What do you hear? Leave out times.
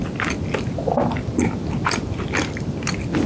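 Close-miked chewing of a flaky matcha croissant pastry: many small, irregular crunches and crackles of the crisp layered crust.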